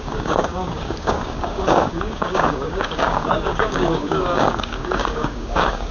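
Indistinct background voices of people talking, with no clear words, quieter than the nearby narration.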